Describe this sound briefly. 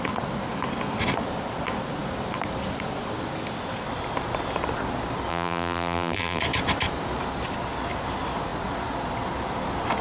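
Insects trilling steadily in the background, a continuous high trill with a regular pulsing chirp beneath it. Scattered light clicks and knocks come and go.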